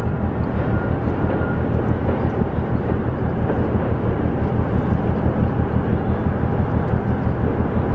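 Tugboat diesel engines pushing a container ship against its berth: a steady, deep rumble, mixed with the general din of a busy container terminal.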